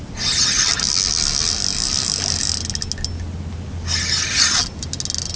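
Fishing reel's drag buzzing in three runs as a hooked cow ray pulls line off the spool. The first run lasts about two and a half seconds, the second is short, and the third starts near the end.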